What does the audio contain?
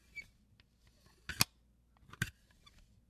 Cassette tape handling / creaky hinge of cassette tape case / fingers taping on plastic / shaking tape
Recorded with Zoom H6N + Rode NTG2
cassette, cassette-tape, tape